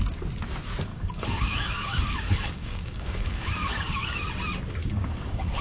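Steady low wind rumble on the microphone and water moving around a small aluminium fishing boat. A wavering, higher-pitched whine comes and goes twice in the middle and again near the end.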